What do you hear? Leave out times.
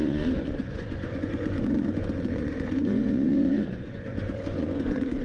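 Off-road dirt bike engine running hard on an enduro trail, its revs rising and falling again and again as the rider works the throttle. The throttle is shut off briefly a few times.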